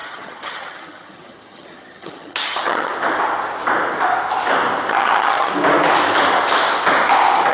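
Table tennis rally: the celluloid ball clicking off the bats and bouncing on the table, about two to three strikes a second, starting about two seconds in and echoing off the hall's hard walls.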